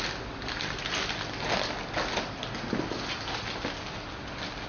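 Thin clear plastic bags holding grey plastic model-kit sprues crinkling and crackling as they are handled and lifted out of the box, in irregular rustles with sharp crackles.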